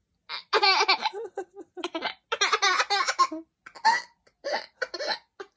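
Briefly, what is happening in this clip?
A toddler and a man laughing together: several bouts of giggling broken by short pauses.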